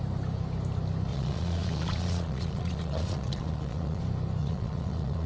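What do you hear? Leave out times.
Off-road vehicle wading through deep water: water sloshes and trickles against the body over a steady low engine drone.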